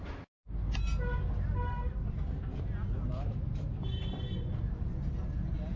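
Street traffic: a steady low vehicle rumble with two short car-horn toots, about a second and a half and one and a half seconds in.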